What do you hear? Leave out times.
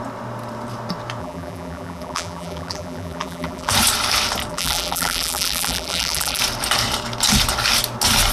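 Kitchen preparation sounds.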